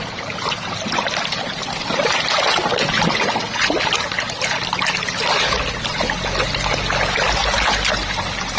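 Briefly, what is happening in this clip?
Shallow running water in an irrigation channel splashing and sloshing as hands dig a large mud-stuck toy truck free and pull it through the water.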